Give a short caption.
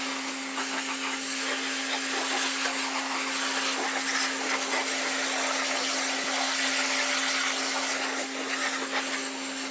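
High-pressure washer jet spraying water against a JCB Fastrac tractor's wheels and bodywork: a loud, steady hiss with a constant hum underneath.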